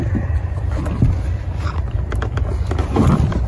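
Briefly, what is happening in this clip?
Leather stirrup leathers being worked and pushed through a western saddle: scattered soft knocks, taps and rubs of handling.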